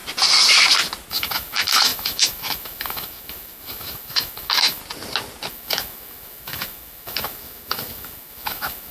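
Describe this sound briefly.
Small cardboard boxes of disposable e-cigarettes being handled and opened by hand: scattered clicks, scrapes and rustles.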